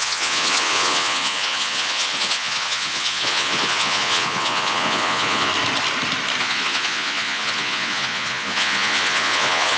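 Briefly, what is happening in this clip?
HO-scale model trains running: Corail coaches rattling and clicking over the track close by, with the sound decoder of a BB 67400 diesel locomotive model (ESU V5) playing diesel engine sound.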